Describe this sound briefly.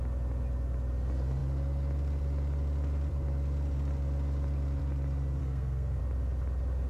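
Single-engine aerobatic plane's piston engine and propeller running at taxi power, heard loud from inside the closed cockpit. The steady drone shifts slightly in pitch several times.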